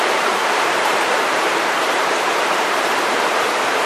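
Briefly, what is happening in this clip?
Fast, shallow mountain river rushing over a stony riffle.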